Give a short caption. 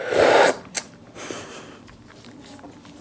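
Slurping on a wide boba straw.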